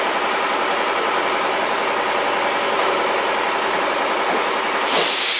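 A machine running steadily, then a loud hiss for about a second near the end that cuts off sharply.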